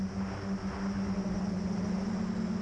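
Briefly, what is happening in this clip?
Traxxas Aton quadcopter's motors and propellers buzzing in flight, close up with wind rush. The pitch wanders up and down with the throttle and dips briefly a few times.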